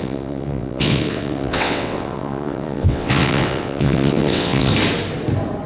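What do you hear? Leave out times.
Hexagonal wire netting rustling and scraping in a series of short swishes as a person shifts underneath it on a floor, with one dull thud just before the loudest swishes.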